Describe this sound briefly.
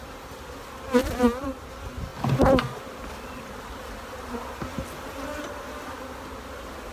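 Honey bees buzzing as a steady low hum around an open hive. Now and then comes a sharp wooden knock or click as frames are handled.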